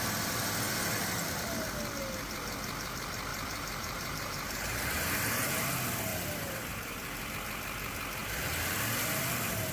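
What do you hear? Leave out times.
A 2009 GMC K3500's 6.6-litre Duramax V8 turbo diesel idles steadily with diesel clatter.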